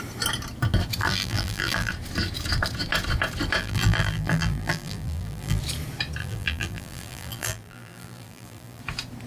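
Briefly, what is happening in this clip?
Small metal parts and a screwdriver clinking, tapping and scraping irregularly as brass switch contacts and screws are fitted onto an electromechanical light chaser's frame.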